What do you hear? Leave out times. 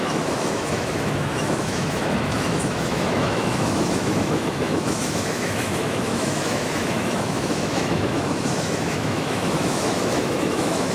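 Double-stack intermodal container cars of a freight train rolling past at close range: a loud, steady rumble of steel wheels on rail with a repeating clickety-clack as the wheelsets pass.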